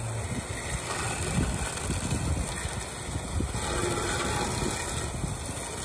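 Garden hose spray nozzle spraying water steadily onto a truck grille, rinsing off the degreaser.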